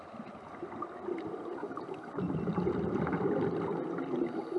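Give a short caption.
Scuba regulator exhaust bubbles heard underwater.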